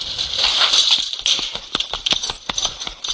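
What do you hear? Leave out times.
Trike rolling fast down a paved path: a steady hiss of tyres on asphalt and wind on the rider's camera.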